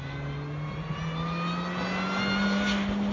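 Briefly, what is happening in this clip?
Mini Cooper's four-cylinder engine accelerating through an autocross course, its pitch climbing steadily and growing louder as the car comes past.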